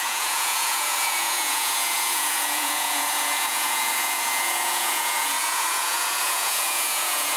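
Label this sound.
machine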